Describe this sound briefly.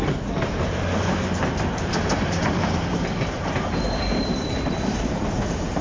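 White Pass & Yukon Route passenger train running along the rails, heard from a window of one of its cars: a steady rumble with the clickety-clack of the wheels.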